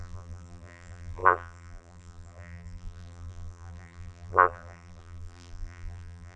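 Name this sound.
dog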